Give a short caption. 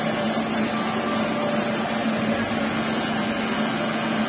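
Cordless electric hair clipper with a guard running steadily as it cuts a fade through short hair, a constant low buzz.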